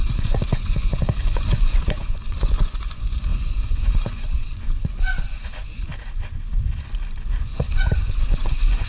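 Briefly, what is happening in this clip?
Mountain bike ridden fast along a dirt forest trail: a steady low rumble of tyres and wind on the microphone, with frequent knocks and rattles from the bike over bumps and roots, and a few brief squeaks.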